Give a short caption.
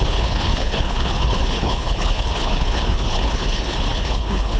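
Heavy rain drumming on a car's roof and windscreen, heard from inside the cabin, over the steady rumble of the engine and tyres on a wet road.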